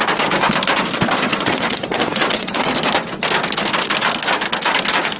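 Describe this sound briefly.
Hailstones pelting the car's roof and body, heard from inside the car: a dense, unbroken clatter of countless small impacts.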